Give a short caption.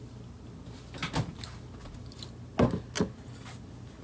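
A few short knocks and thumps of objects being handled and set down at a table.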